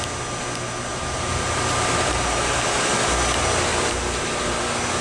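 Steady whirring hum of spark plasma sintering lab equipment running, such as its power-supply cooling fans, hydraulics and vacuum pump, with a faint constant high tone over it.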